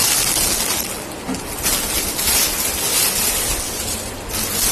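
Clear plastic garment bags crinkling as hands handle the packed clothes, in several short bursts.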